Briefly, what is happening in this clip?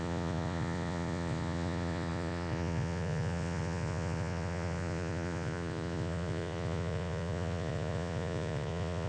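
Lifted mud-bog truck on tractor tires, its engine running loud and held at a steady pitch as the truck churns through a deep mud pit.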